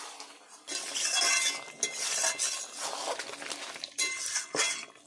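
Metal spatula scraping and clanking against a steel wok while stirring chicken curry, with several sharp clinks.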